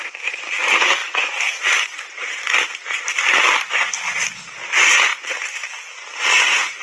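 Crunchy foam reshape ice coated in thick matcha powder being bitten and chewed close to a lapel microphone: a string of irregular crunches, the loudest about four and a half and six and a half seconds in.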